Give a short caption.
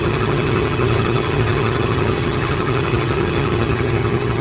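2012 LG WaveForce top-load washing machine spinning at full speed: a steady hum with several constant whining tones from the motor and drum.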